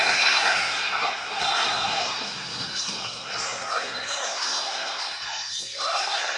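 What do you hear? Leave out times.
Basketball game sound in a large, echoing gym: a basketball bouncing on the hardwood court under the talk of players and spectators.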